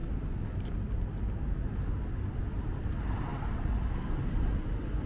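Steady low rumble of city traffic, with faint scattered ticks; the hiss swells slightly about three seconds in.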